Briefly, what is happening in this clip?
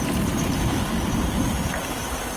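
Low wind and road rumble from a bicycle rolling along a paved lane.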